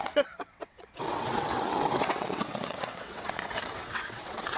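Skateboard rolling on concrete: a steady rumble of the wheels, starting a little over a second in, with small clicks and knocks throughout.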